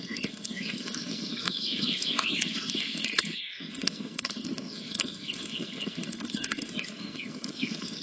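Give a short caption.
Wood fire crackling and popping steadily as a log burns.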